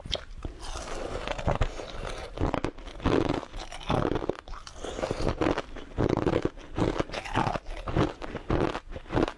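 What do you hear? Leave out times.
Hard crushed ice being bitten and chewed close to the microphone.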